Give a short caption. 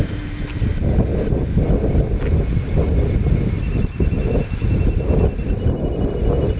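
Wind buffeting the microphone, with the electric glider's motor and propeller fading out after a hand launch.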